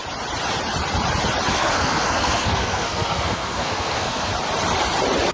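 Hurricane-force wind and driving rain: a loud, steady rush with gusts buffeting the microphone. About five and a half seconds in it cuts off abruptly to a much fainter low rumble.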